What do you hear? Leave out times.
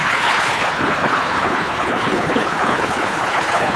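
Steady rush of passing road traffic mixed with wind buffeting the microphone.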